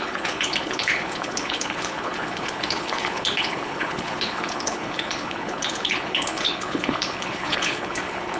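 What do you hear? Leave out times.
Turon, banana and jackfruit spring rolls, deep-frying in hot oil in a pan: a steady sizzle with frequent small crackles and pops.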